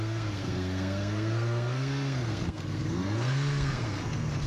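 Polaris snowmobile engine running loud as the sled rides up close, its pitch climbing under throttle, dropping sharply about two and a half seconds in as the throttle eases, then climbing again and easing off near the end.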